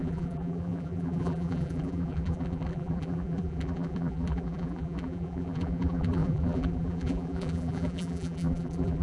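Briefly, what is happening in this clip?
Car interior noise while driving.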